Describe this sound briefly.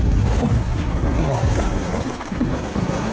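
Loud wind buffeting the microphone, with sea water lapping and splashing as a kayak paddle dips in stroke after stroke.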